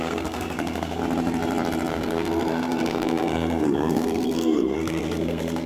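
A group of motorcycles and scooters riding past together, their engines running loudly. The engine pitch dips and climbs again a few times around the middle and near the end.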